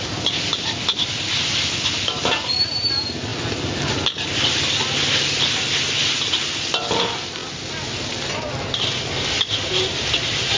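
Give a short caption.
Fried noodles sizzling in a wok over a charcoal fire, a steady frying hiss, with a spatula knocking and scraping against the wok many times as they are stirred and tossed.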